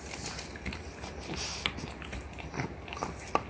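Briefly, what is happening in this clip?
Two French bulldogs gnawing on deer antler chews: irregular grinding and scraping of teeth on hard antler, with sharper clicks now and then.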